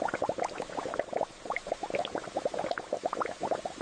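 Water bubbling, a dense run of small irregular pops and blips like a pot at the boil.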